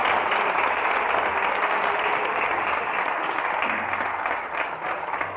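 A roomful of seated guests applauding: dense, continuous hand clapping that begins to thin out near the end.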